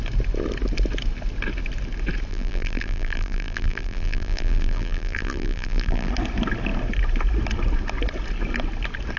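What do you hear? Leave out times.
Underwater sound over a coral reef: a steady, muffled low rumble of moving water.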